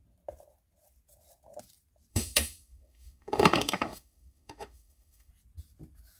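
Metal hand tools set down and a greasy CV joint handled on a workbench: scattered light clicks and knocks, with two louder clatters about two and three and a half seconds in.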